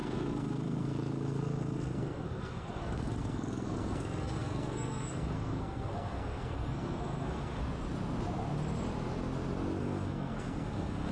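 Street traffic: a motor vehicle's engine passes close, loudest from about half a second to two seconds in, over the steady hum of road traffic.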